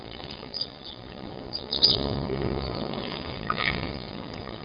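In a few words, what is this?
warthog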